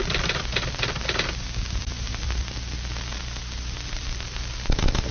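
Steady static-like hiss with crackling and a low hum underneath. The crackles are busiest in the first second or so, and a few sharper crackles come near the end.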